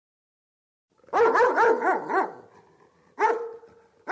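A dog barking. After a short silence comes a quick run of about six barks, then a single bark, then two more near the end.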